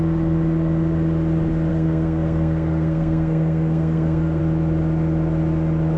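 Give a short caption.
Boat's outboard motor running steadily at cruising speed, holding one even pitch, as the small boat planes across the water.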